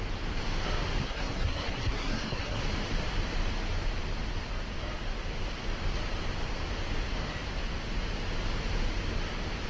Carillon, Dunkerque, France - Carillon of the Beffroi, Dunkerque, 3 p.m.
Carillon of the Beffroi in Dunkirk, recorded high up in the bell chamber during a force 8 gale. Zoom H4n.
23 December 2013